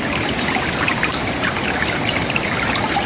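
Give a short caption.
Steady trickling of running water, with a faint, thin high tone throughout.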